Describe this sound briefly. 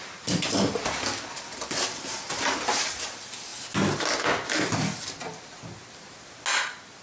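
A cardboard box opened and unpacked by hand: cardboard and packing rustling and scraping, with the metal parts of a Glidecam HD-2000 camera stabilizer knocking and clinking as they are set down one by one.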